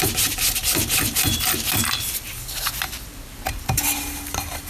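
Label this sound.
metal scraping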